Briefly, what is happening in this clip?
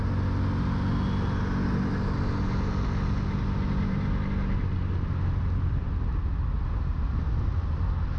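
A motor vehicle driving on the road, recorded from a camera mounted on it.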